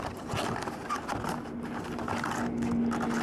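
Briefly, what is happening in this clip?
Clear plastic shrink wrap and a foil-wrapped trading-card pack being handled, crinkling and crackling with scattered clicks and rustles.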